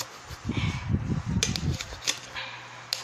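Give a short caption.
Small knife cutting a lemon on a plate.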